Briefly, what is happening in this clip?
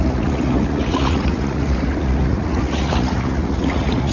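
Wind buffeting the microphone: a steady low rumble, with brief higher hissy gusts now and then.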